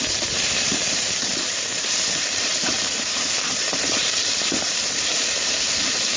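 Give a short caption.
Pieces of pork sizzling steadily in hot oil in an aluminium pot as they are stir-fried with chopsticks, with a few light clicks of the chopsticks against the pot. The meat is being seared until it firms up, before water goes in for soup.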